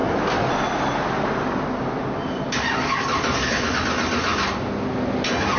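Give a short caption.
1955 Chevy wagon's 360 cubic-inch small-block V8 being started.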